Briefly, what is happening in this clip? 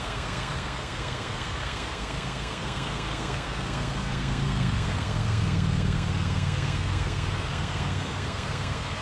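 Lake fountain jets falling back onto the water, a steady hiss of splashing spray.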